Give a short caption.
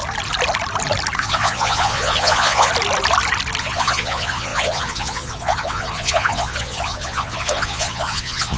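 Shallow river water running and trickling around hands rummaging through the stream bed.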